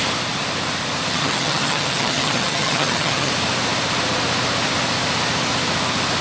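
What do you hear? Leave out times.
A steady, even hiss-like noise.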